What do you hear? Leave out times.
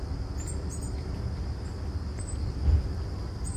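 Insects chirping outdoors.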